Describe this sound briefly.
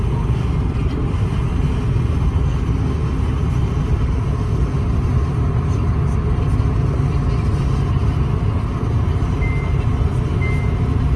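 Steady low rumble of outdoor vehicle noise.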